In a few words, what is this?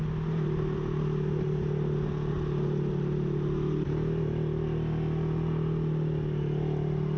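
quad engine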